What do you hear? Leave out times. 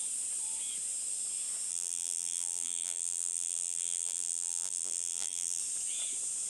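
Steady chorus of crickets and other insects: a high, continuous trill.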